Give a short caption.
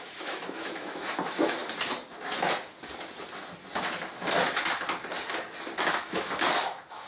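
Paper and cardboard packaging being handled and unpacked: irregular rustling, crinkling and scraping of card and paper, some strokes sharper and louder than others.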